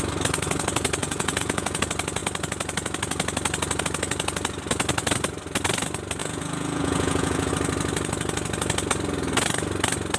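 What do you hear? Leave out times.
Small petrol generator engine, long unused, running with a fast, even firing beat.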